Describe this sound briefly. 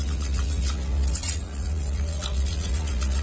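Wire balloon whisk stirring a liquid in a stainless steel pot, with scattered light clicks of the wire tines against the metal, over a steady low hum.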